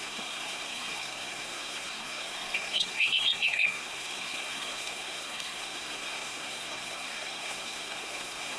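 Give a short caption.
Water running steadily from an outdoor standpipe tap into a basin.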